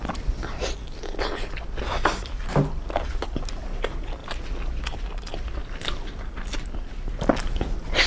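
Close-miked biting and crunching of a crispy fried food, mixed with chewing: a run of sharp crunches, several of them louder bites.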